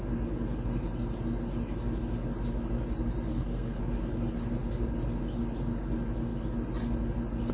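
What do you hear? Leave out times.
Steady, high-pitched cricket trill, over a low steady hum.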